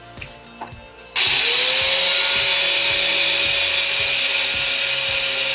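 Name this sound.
angle grinder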